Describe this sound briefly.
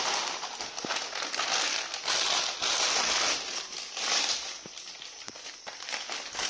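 Plastic courier mailer bag crinkling and rustling in irregular bursts as it is handled and folded.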